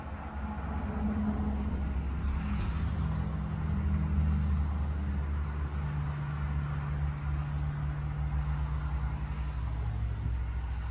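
A motor vehicle's engine running steadily: a low hum over a haze of road and wind noise, its pitch shifting slightly about five and a half seconds in.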